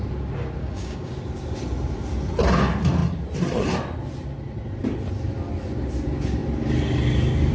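A metal tray lid is lifted off a large aluminium biryani pot (degh) with a loud clatter about two and a half seconds in, and a metal ladle knocks and rings against the pot near the end. A gas burner rumbles steadily underneath.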